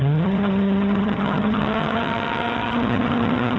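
Motorcycle engine heard onboard at track speed over wind rush: the revs dip briefly near the start, then climb and hold steady as the bike accelerates out of a corner.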